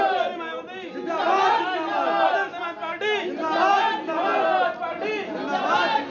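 Crowd chatter: many people talking over one another at once.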